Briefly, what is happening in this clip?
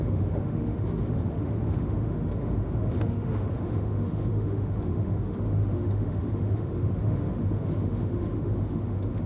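Steady engine and road noise of a moving car heard from inside it, with a low drone throughout.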